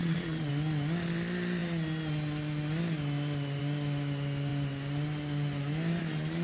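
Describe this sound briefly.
Gasoline chainsaw running at high speed while cutting. Its pitch sags again and again as it bogs down in the wood.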